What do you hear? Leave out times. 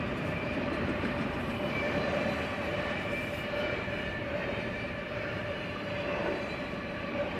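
Double-stack intermodal freight cars of a BNSF train rolling past: a steady rumble of steel wheels on rail, with a steady ringing tone over it.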